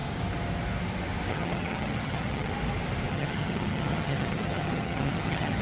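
Steady low rumble and hiss of indoor room tone, with no distinct sound events.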